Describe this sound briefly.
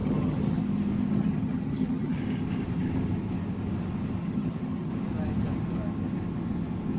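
Steady engine drone and road noise heard inside the cabin of a moving vehicle, with a small knock late on.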